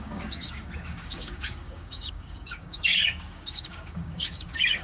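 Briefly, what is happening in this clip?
Parrot chirping, with a steady stream of short high calls in quick succession over a faint low rumble.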